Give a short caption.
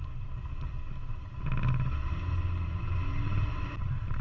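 Off-road vehicle driving along a rough dirt trail, heard from a camera on its hood: a low rumble with a steady whine over it, and a few knocks as it goes over bumps.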